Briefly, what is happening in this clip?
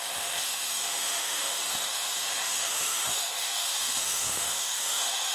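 A $15 Harbor Freight angle grinder cutting through a cast-iron exhaust manifold flange, grinding steadily, its motor pitch wavering under load.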